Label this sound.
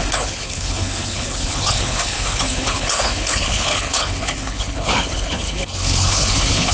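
tractor engine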